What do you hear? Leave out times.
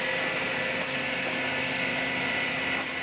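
Automatic aluminum cutting machine running, its circular saw making a steady, dense sawing noise.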